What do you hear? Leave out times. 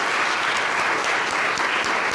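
Audience applauding steadily, individual claps standing out in the sound of the room.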